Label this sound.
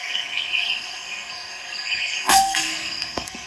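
air rifle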